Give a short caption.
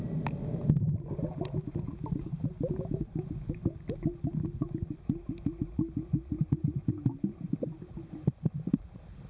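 Muffled low rumble and gurgling of water heard through a camera held underwater.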